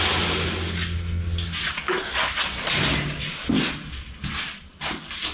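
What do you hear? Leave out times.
Belt grinder switched off and spinning down.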